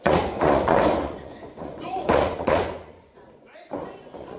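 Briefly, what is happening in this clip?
Wrestlers' bodies hitting the ring canvas.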